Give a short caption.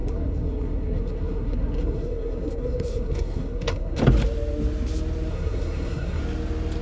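Truck engine running with a steady hum, heard from inside the cab as the truck reverses out of a garage.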